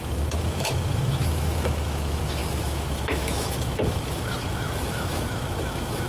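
Four short, sharp clicks in two pairs from hand tools knocking on the shift linkage of an Arctic Cat 250 ATV transmission while its linkage bolt is worked loose.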